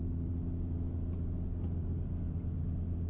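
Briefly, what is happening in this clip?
Peterbilt truck's diesel engine droning steadily while driving, with a faint high whine that rises and falls in pitch a few times.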